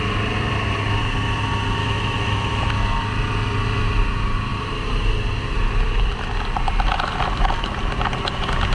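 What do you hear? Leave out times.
A small engine running steadily at a constant pitch, with water from a fire hose spraying over it.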